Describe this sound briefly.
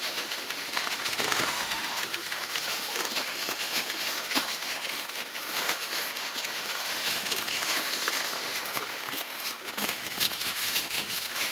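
Cross-country skis scraping and crunching over hard, packed snow, with many small clicks from pole tips striking the crust.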